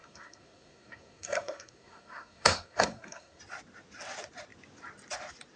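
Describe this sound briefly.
Scissors cutting through the tape and cardboard of a small shipping box.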